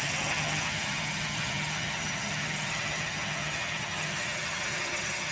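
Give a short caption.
Aircraft engines running.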